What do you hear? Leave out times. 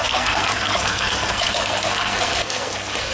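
Water of a Geyser Peak garden fountain bubbling up from its jet and splashing down over the faux-rock tiers in a steady splash, with a faint steady hum underneath.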